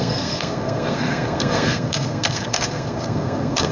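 Knife cutting through a smallmouth buffalo's thick, armour-like scales and skin: a series of sharp, irregular crunches and clicks, about seven, with a short scrape near the start.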